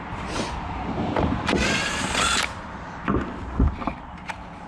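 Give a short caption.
Hard plastic clicking, knocking and scraping as a VDO blower motor is twisted and worked loose from a 2001 Jeep Wrangler TJ's plastic heater box housing.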